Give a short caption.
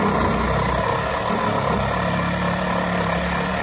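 Cordless reciprocating saw cutting the top off a wooden fence post.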